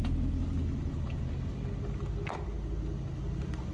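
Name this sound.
car engine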